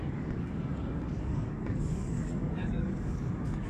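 Steady low rumble of outdoor alley ambience while walking, with faint voices in the background.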